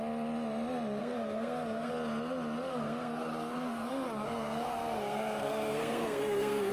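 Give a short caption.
Diesel pickup truck engine under full load in a pull.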